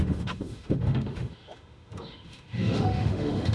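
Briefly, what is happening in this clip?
Tyres on steel wheels thumping down into a pickup's bed several times, one after another.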